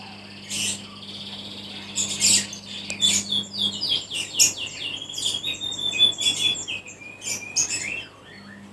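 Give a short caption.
Grated coconut being squeezed and kneaded by hand in a metal bowl to press out coconut milk: soft wet squelches and small clicks, irregular throughout. A bird chirps in the background.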